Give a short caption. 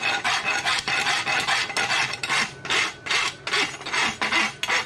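A file scraping metal in quick repeated strokes.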